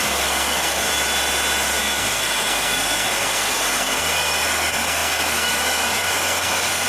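Bosch GBS 75 AE belt sander running steadily at full speed with no workpiece: a steady high whine over the rush of the moving belt. The belt's tracking is being adjusted so that it runs centred on the platen.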